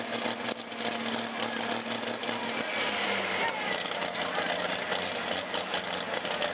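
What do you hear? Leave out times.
Turbocharged pulling tractor engine running steadily.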